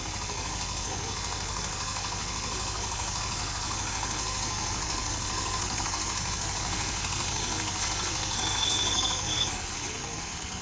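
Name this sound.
power tiller engine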